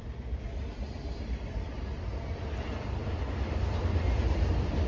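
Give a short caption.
CSX freight train's refrigerated boxcars and trailer-on-flatcar cars rolling past.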